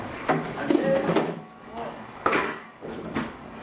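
People laughing and talking, with a couple of sharp knocks, about half a second in and again past the midpoint.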